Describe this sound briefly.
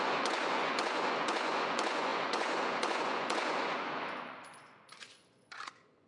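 Shot timer's start beep.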